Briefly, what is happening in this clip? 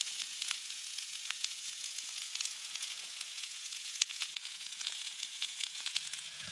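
Sliced onions sizzling in a Muurikka frying pan over a campfire, with a steady hiss full of small crackles as they are turned with an axe blade.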